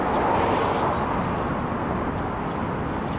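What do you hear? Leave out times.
Outdoor city ambience.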